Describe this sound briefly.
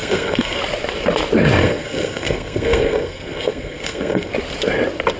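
Scattered knocks, rattles and rustling in grass as a fallen Kawasaki KLR650 dual-sport motorcycle is hauled back upright, engine off.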